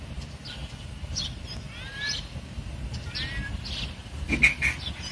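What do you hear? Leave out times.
Tomcat's mating calls.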